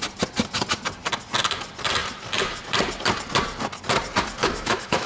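Light irregular clicking and ticking, louder and more frequent from about one and a half seconds in, as the plastic oil filter housing cap is screwed back on by hand.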